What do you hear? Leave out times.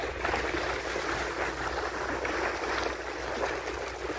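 Water rushing and splashing along the bow of a moving boat.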